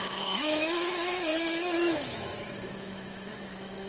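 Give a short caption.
Radio-controlled monster truck's small motor running as it is driven on gravel.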